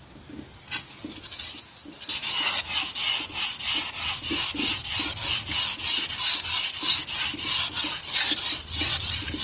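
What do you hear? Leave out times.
Chef's knife being sharpened on a whetstone.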